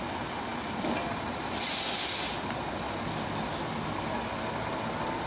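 A fire engine's air brakes let out one short, loud hiss of air a little over one and a half seconds in, over the steady running of the idling fire apparatus.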